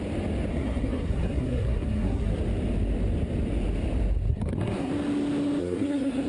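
Loud rush of wind and aircraft engine noise at the open jump door of a plane in flight, buffeting the microphone. About four and a half seconds in, a steady humming tone joins.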